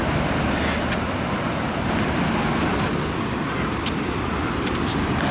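Steady outdoor rushing noise with a few faint ticks scattered through it.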